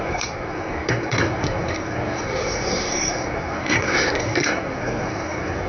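Scissors snipping crochet yarn with one sharp click, followed by a few smaller clicks and light handling rustles.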